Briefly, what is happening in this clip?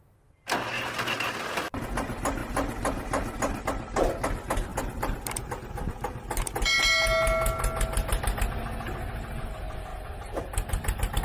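Birds chirping and singing.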